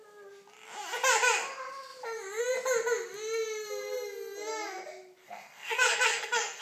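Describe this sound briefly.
Infant crying in long, high, wavering wails.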